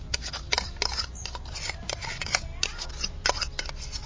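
A metal spoon scraping sauce out of a small plastic bowl and clinking against it and a stainless-steel mixing bowl: irregular clicks and short scrapes.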